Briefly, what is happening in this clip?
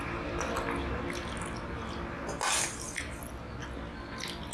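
Close-up eating sounds: chewing and the soft, wet squish of rice and curry being mixed by hand. Scattered short clicks from steel utensils.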